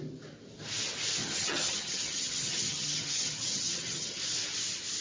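Chalkboard being erased: an eraser rubbing chalk off the board in quick back-and-forth strokes, several a second, starting about a second in.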